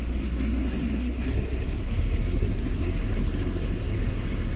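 GM 5.3-litre direct-injected V8 running steadily at a fast idle, just after a fuel trim reset. The engine sets a bank-to-bank fuel imbalance code (P219B), which the mechanic suspects comes from failing injectors or carbon deposits on the intake valves.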